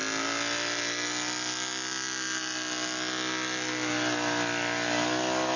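Custom bobber motorcycle engine held at high revs during a burnout, the rear tyre spinning on asphalt. The pitch is steady, sags a little in the middle and climbs back near the end.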